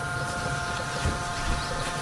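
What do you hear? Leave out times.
Steady drone of insects, several even high tones held throughout.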